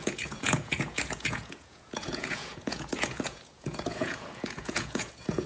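A utensil stirring flour into mashed banana batter in a glass mixing bowl, clicking and scraping against the glass in irregular strokes with two brief pauses.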